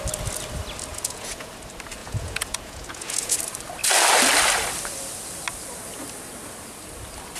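A cast net, its weighted edge hitting the water, lands on the pond with a sudden splashing hiss about three and a half seconds in, fading within a second. Before it come a few light clicks and rustles as the net is handled and swung.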